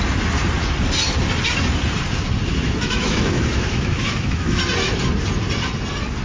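HO-scale model freight train of covered hopper cars rolling along the track: a steady low rumble of wheels on rails, with irregular sharp clicks every second or so.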